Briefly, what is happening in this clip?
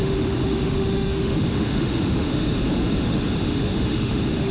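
Onboard audio from an FPV model plane in low flight: a steady rush of air with the motor's steady whine, which wavers slightly in pitch.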